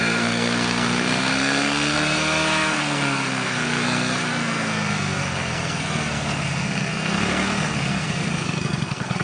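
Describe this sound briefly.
Piaggio X8 125 scooter's single-cylinder four-stroke engine running through a Tecnigas 4SCOOT aftermarket exhaust.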